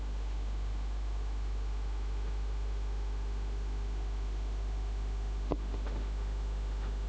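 Steady electrical mains hum with faint hiss from the mosque's sound system while the prayer is silent. A sharp click comes about five and a half seconds in and a few knocks near the end.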